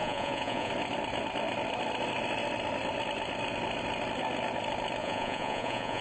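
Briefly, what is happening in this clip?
A steady engine drone that starts abruptly and holds at an even level, without breaks.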